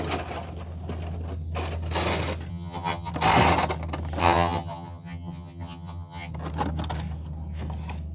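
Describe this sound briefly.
Plastic and cardboard toy packaging being handled.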